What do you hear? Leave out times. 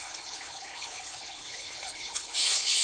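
Steady sound of running water.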